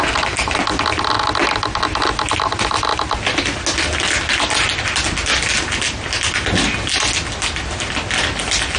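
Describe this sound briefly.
Cardboard doll box and its plastic packaging being handled and opened, with rustling, crinkling and many small crackling clicks.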